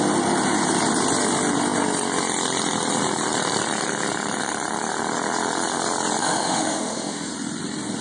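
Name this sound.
go-kart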